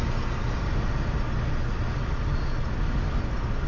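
Steady road and engine rumble inside a vehicle driving at highway speed, deep and even.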